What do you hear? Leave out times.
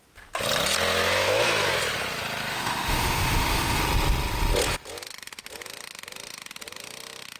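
Petrol-powered star picket driver.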